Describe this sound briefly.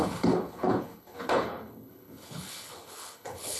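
A large sheet of three-quarter plywood being handled and laid down on a table saw.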